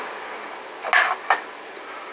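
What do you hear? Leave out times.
Pet cats meowing again and again, about ten separate meows, while cat food is served.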